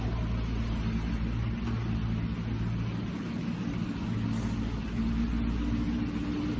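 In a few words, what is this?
car engine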